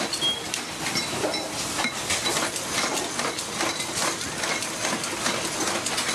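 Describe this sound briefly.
Factory-floor noise of a motor stator production line: dense, irregular clicking and clattering from machinery and handled parts, over a steady machine hum.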